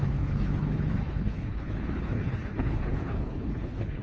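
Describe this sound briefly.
Land Rover Discovery with a 200Tdi turbo-diesel driving slowly along a gravel road, heard from a camera mounted outside on the vehicle: wind buffeting the microphone over the steady drone of engine and tyres.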